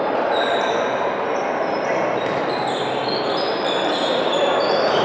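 Crowd chatter and court noise during an indoor volleyball match in a large sports hall, with many short high squeaks scattered through it.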